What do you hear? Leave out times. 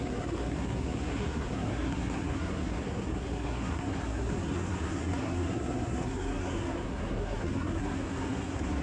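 Yamaha Raptor 700 ATV's single-cylinder four-stroke engine running under way, its pitch rising and falling with the throttle and gear changes.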